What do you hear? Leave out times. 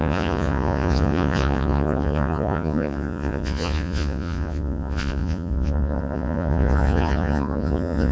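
Underwater water noise around a working diver: gurgling and rushing of water and exhaust bubbles.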